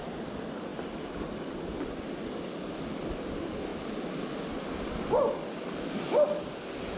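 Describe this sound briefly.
Flowing river water rushing and splashing around a paddleboard, with wind buffeting the microphone. A few brief sharp sounds stand out over it.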